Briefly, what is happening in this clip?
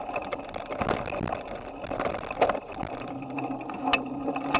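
Bicycle riding heard through a handlebar-mounted camera: steady rolling road noise with frequent rattles and knocks over bumps.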